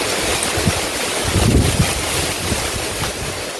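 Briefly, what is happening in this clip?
Red-whiskered bulbul nestlings begging with a rapid run of short, high cheeps while being fed, over a steady low rumble.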